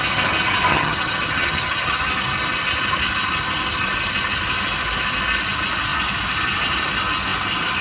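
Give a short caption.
Vertical slow juicer running steadily, its motor and auger pressing celery and apple pieces fed into the chute, with a steady whine over a noisy grind.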